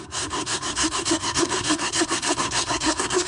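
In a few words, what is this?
hand saw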